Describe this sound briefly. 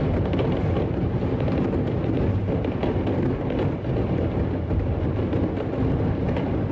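Dense fireworks barrage: a continuous low rumble of many overlapping bangs with crackling throughout.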